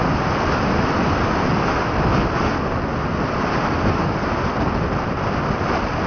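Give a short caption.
Wind rushing over a camera mounted under the wing of a radio-controlled model aircraft in flight: a loud, steady rushing noise with no motor tone.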